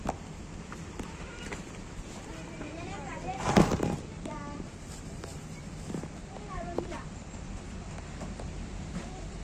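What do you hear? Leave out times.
A horse feeding at a wooden trough in a wooden stall, with sharp knocks against the boards.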